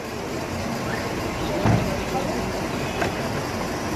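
Steady street noise with indistinct voices, one sharp thump about two seconds in and a smaller knock near the end.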